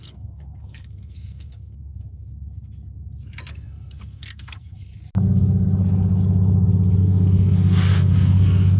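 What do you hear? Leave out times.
Metal hand tools clinking and clicking sharply now and then under the car over a low steady hum.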